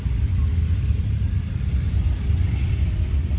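Adventure motorcycles running at low speed through slow-riding balance drills, under a loud, steady low rumble.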